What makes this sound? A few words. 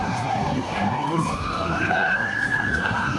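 siren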